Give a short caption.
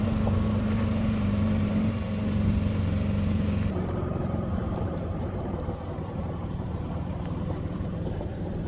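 Yamaha Drive2 gas golf cart driving, heard from its rear seat: a steady low engine hum with the tyres crunching over gravel.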